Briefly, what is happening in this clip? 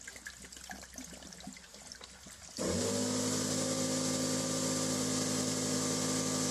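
Sludgy flush water from a heating circuit pouring out of a hose into a toilet bowl, a steady splashing.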